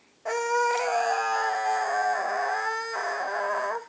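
A toddler's long wailing cry: one loud note held at a nearly steady high pitch for about three and a half seconds, starting about half a second in and cutting off suddenly at the end.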